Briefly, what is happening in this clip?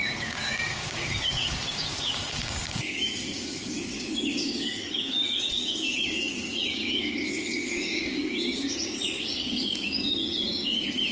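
Woodland birdsong: several small birds singing and calling in quick, overlapping phrases over a low, rough background noise.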